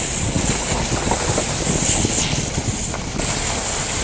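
Wind buffeting the phone's microphone as a fluttering low rumble, with a steady high-pitched hiss over it that briefly drops out a little after three seconds in.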